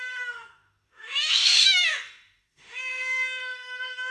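A domestic cat yowling in long drawn-out calls: one trails off under a second in, a louder, higher one rises and falls around the middle, and a third starts about three seconds in and holds a steady pitch.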